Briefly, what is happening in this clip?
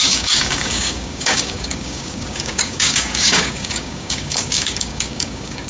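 Crinkling and rustling of transparent plastic covering film being handled and trimmed, with scattered clicks and light knocks of tools on a wooden workbench, over a low steady hum.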